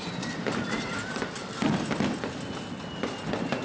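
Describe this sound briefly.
Aerial fireworks display at its finale.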